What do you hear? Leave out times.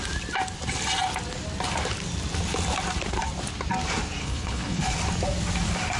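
A hand mixing raw quail pieces with spice powders and ginger-garlic paste in a steel plate: a steady wet rustle with irregular small clicks of meat and fingers against the metal.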